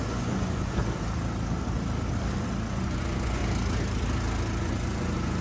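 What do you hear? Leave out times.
Small engine of an open-sided tourist vehicle running steadily as it drives along, a constant low engine hum.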